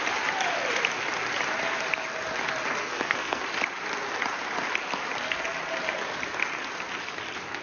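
Audience applauding, with a few voices calling out over the clapping. The applause dies away near the end.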